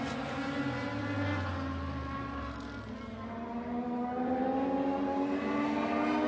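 Legends race cars' Yamaha motorcycle engines running at racing speed. One car's engine fades away, then the pack's engines grow louder and rise in pitch as they approach near the end.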